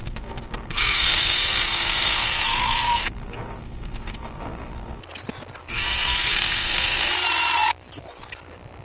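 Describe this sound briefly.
Small high-speed drill spindle on a lathe toolpost drilling radial holes in a metal part.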